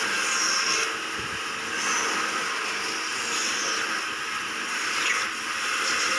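Woodworking band saw running and cutting through a block of wood: a loud, steady sawing noise, rising briefly in pitch several times as the blade works through the timber.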